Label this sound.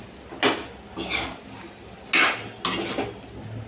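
spatula stirring pot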